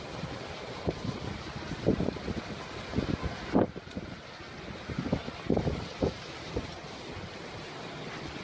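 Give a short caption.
Wind buffeting a phone's microphone: a steady rushing hiss broken by irregular low thumps.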